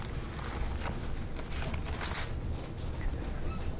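Pages of a Bible being turned by hand: soft paper rustles with a few light flicks, one a little sharper about two and a half seconds in.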